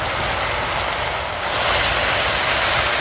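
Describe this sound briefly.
Chicken, onions and egg noodles sizzling in a hot frying pan while being stirred and tossed with a wooden spatula, with a couple of sharp knocks of the utensil against the pan.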